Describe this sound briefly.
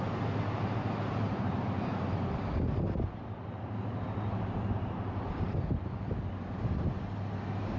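Wind buffeting the microphone: a loud, steady rush with gusty low thumps, starting abruptly after a moment of near silence.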